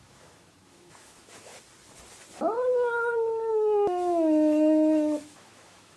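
Scottish Fold cat yowling in alarm: one long drawn-out call a little under two and a half seconds in, sweeping up in pitch at the start and then sliding slowly down, followed by another yowl starting near the end.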